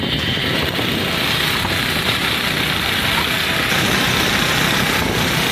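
Motorcycle running steadily as it rides along a street, heard from the pillion seat.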